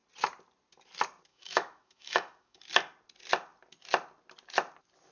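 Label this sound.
knife chopping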